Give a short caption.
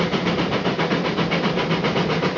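Narrow-gauge steam locomotive running steadily along the line, with an unbroken hiss of steam and a fast, even flutter in the sound.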